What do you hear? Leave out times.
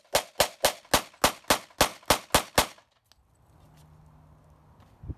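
Polymer80 PF940C-framed semi-automatic pistol being fired.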